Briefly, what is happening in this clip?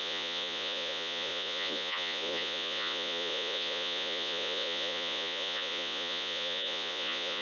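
Underwater fishing camera (GoFish Cam) on the line at depth, picking up a steady hiss and faint hum from inside its sealed housing, with a few short sharp clicks.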